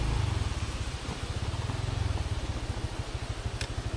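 Honda Click scooter's single-cylinder engine idling with a steady low pulse, a little louder in the first half second before it settles.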